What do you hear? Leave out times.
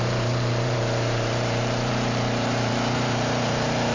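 Zetor tractor's diesel engine working at full load as it pulls a weight-transfer sled.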